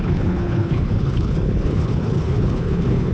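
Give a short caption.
Motorcycle riding in city traffic: steady engine and road noise.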